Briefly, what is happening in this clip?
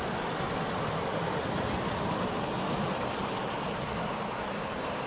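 Miniature ride-on train with loaded passenger cars rolling past on its small-gauge track.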